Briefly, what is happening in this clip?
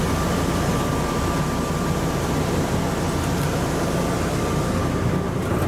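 Automated people mover train running through its tunnel, heard from inside the car: a steady rumble with a thin, high, steady whine.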